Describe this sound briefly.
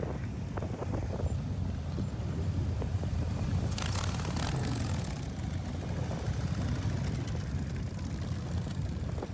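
Motorcycle running at riding speed, a steady low engine drone mixed with wind rumble on the microphone.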